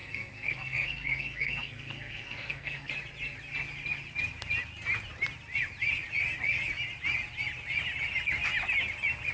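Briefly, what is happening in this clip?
A flock of farm poultry calling continuously.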